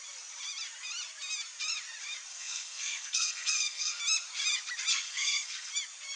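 Red-bellied macaw calling: a quick run of short, high-pitched calls, several a second, starting about half a second in, loudest in the middle and thinning out near the end.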